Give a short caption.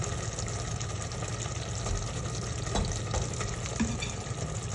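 Eggplant and potato curry simmering in a steel pot with a steady sizzling hiss. There are a few scattered clicks and knocks.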